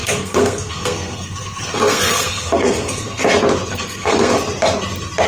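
A spoon scraping and knocking against a black metal wok, stirring pasta through thick white sauce, in about nine uneven strokes.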